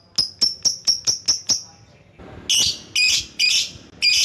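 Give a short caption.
Lovebird calling.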